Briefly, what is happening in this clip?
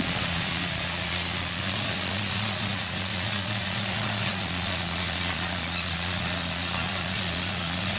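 Komatsu PC300 hydraulic excavator's diesel engine running under working load, its note stepping up and down several times as it digs and swings.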